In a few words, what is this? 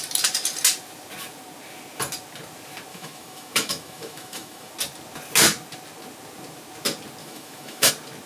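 Lego motor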